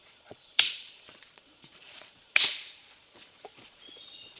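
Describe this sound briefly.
Dead wooden branches and log sections knocking against each other as they are handled and set down on a pile: a series of dry wooden knocks.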